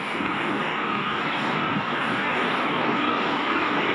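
Steady, even hiss-like background noise with a faint high steady tone in it, slowly growing louder.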